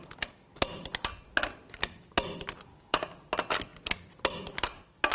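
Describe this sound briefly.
Torque wrench on a truck's lug nuts, checking them at 140 foot-pounds.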